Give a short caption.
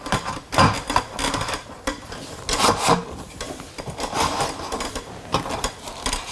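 Roll-top aluminium slat table surface being handled and clipped onto the aluminium frame of a camping kitchen table: quiet rattling and rubbing of the slats.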